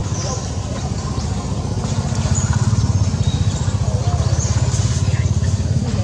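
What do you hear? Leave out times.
Outdoor background.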